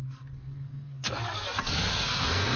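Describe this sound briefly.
A 1974 Chevy truck engine turning over on starting fluid.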